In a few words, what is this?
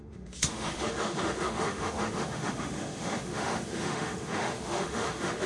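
airbrush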